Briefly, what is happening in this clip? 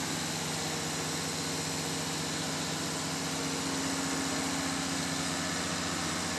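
Newly installed Weichai diesel generator set running steadily on its first test run.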